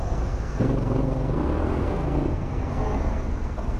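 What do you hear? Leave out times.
A 2020 Yamaha Ténéré 700's 689 cc parallel-twin engine pulling the bike along a dirt track.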